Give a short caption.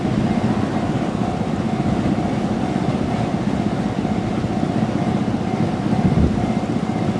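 Level-crossing warning bell ringing steadily while a Sotetsu electric commuter train runs over the crossing.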